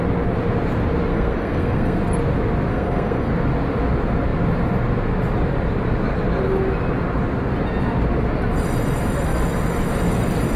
Changhua Station - Taxi drivers
From out of the station platform, Taxi drivers at the outlet to attract guests, Train travel from station, Zoom H4n+ Soundman OKM II